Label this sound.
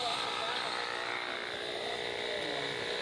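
two-way radio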